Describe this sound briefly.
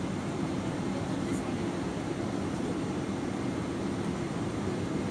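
Steady low hum and rumble inside the cabin of a Boeing 777-200ER on the ground, its GE90 engines running at idle.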